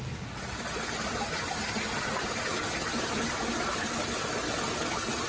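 Steady rush of running water, a little louder from about half a second in.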